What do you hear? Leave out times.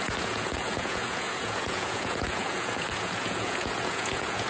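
Rain falling on a creek pool and wet rock.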